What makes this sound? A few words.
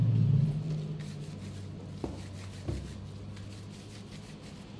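scissors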